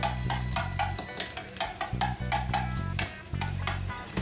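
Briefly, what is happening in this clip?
Metal spoon and spatula scraping and tapping against a small metal saucepan in quick, uneven strokes while chopped onion sizzles in the pan.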